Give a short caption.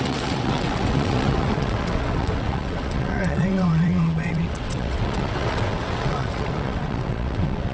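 Heavy, wind-driven rain hitting a car's windshield and body, heard from inside the car as a loud, steady rush.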